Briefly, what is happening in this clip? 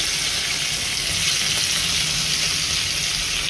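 Chopped green chillies sizzling steadily in foaming butter and oil in a hot pan.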